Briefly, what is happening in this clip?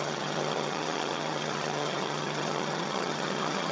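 Honda push mower's small engine running steadily just after being pull-started, freshly carburetor-cleaned but still not running quite right, which the owner traces to a partly clogged air filter.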